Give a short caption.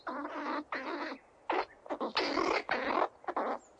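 Squirrel chattering.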